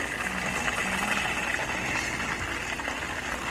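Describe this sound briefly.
Flour-coated chicken deep-frying in a pot of hot oil: a steady, busy sizzle of bubbling oil.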